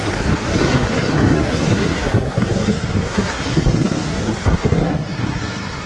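Wind buffeting the camera microphone in a steady, gusting rush, as from the airflow of a downhill ski run.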